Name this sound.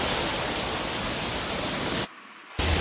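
ambient noise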